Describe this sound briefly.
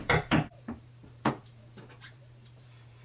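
Hammer driving a nail into a wall: one knock.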